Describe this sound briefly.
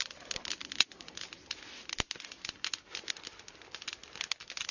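Campfire of small dry sticks crackling, a dense irregular stream of sharp snaps with a few louder pops.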